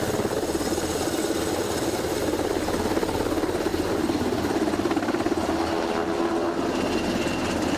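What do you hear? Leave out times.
Sikorsky Black Hawk helicopters running, a steady noise of rotor blades and turbine engines as they lift off and fly.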